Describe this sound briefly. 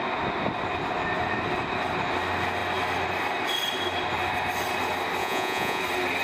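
Dublin Luas tram running on street rails.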